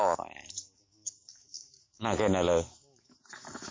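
A man's voice calling out twice, each a short drawn-out call with a wavering pitch, with faint scattered clicks in between.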